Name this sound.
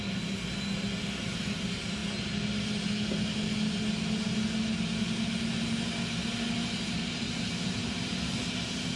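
helicopter engine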